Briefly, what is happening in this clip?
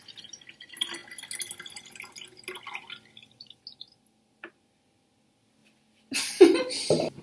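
Lemonade poured in a thin stream from a bowl into a tall glass bottle, trickling and gurgling, with a ringing tone that climbs steadily in pitch as the bottle fills.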